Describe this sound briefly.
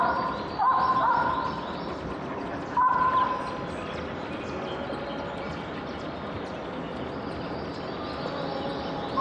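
Rural outdoor ambience with birds calling.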